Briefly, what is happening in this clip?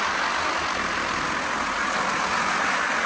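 Lionel Pennsylvania Flyer LionChief O-gauge train running laps of an oval of track.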